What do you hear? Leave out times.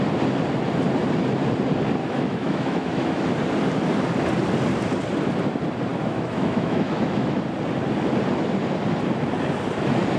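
Aircraft engines running loud and steady, mixed with wind buffeting the microphone.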